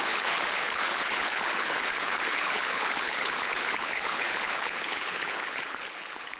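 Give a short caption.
Concert-hall audience applauding.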